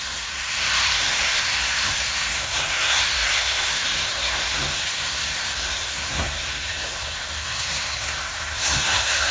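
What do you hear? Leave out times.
Stuffed chicken breasts sizzling in a little hot oil in a stainless steel frying pan.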